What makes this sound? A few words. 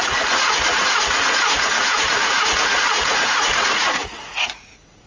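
starter motor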